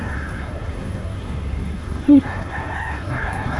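A rooster crowing, with a short rising squeak about two seconds in.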